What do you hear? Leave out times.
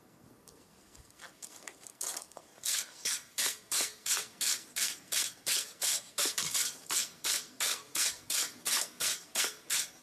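Wire brush scrubbed back and forth over a freshly forged steel awl resting on the anvil, cleaning the forge scale off the metal.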